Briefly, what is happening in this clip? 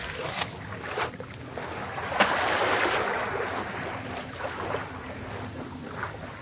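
Small waves washing onto a sandy, rocky shore.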